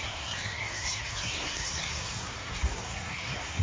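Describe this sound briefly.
Birds singing in the trees: many short chirps and warbling phrases over a steady low rumble.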